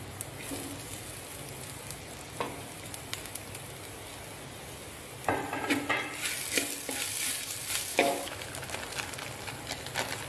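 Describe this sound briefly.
Chillies and curry leaves frying in oil in a metal pan, with a steady sizzle, while a metal spatula stirs and scrapes against the pan.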